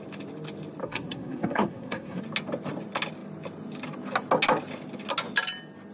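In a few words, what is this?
handling noise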